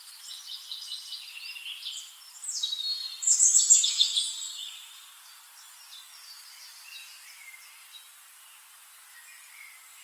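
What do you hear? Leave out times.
Birds chirping and trilling in short bursts with quieter gaps between.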